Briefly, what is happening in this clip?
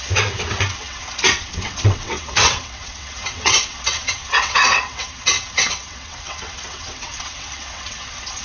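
Beef steaks and vegetables sizzling steadily on a hot grill pan.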